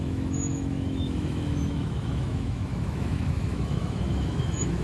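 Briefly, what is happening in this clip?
Many motorcycle engines running and revving together as a crowd of scooters pulls off across the level crossing.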